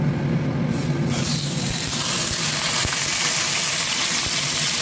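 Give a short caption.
Cod frying in hot oil in a nonstick pan.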